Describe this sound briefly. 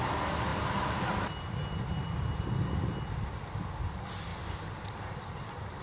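Steady low rumble of street traffic and idling vehicles.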